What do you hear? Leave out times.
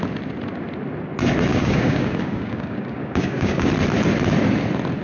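Fireworks display firing aerial shells in a rapid barrage: loud bangs and booms following one another with hardly a pause, several close together at a time.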